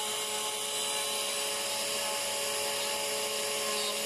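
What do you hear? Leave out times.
A 3040 desktop CNC router's spindle running.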